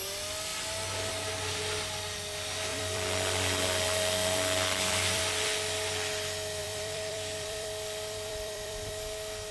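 Blade 300X RC helicopter, fitted with an E-flite 440H brushless motor, in flight at stock head speed: a steady high motor-and-gear whine with rotor noise. It grows louder about midway and eases off toward the end.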